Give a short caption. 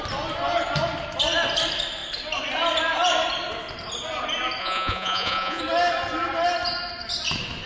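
Basketball being dribbled on a hardwood gym floor, with players' and spectators' shouts echoing around a large hall.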